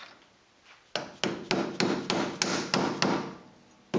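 Orange mallet tapping a metal dust cap onto a front wheel hub, seating it over the hub nut. After a single click at the start comes a quick run of about ten sharp taps, roughly four a second, then a short pause before the tapping starts again near the end.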